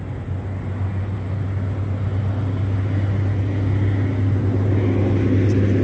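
Low, steady engine drone that grows gradually louder, with a few higher steady tones joining it in the second half.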